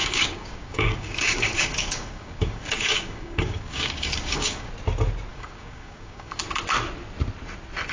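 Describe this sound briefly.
Crisp crackling and squeaky tearing of a red bell pepper being pulled apart by hand, its seeds and core picked out, in many short irregular bursts.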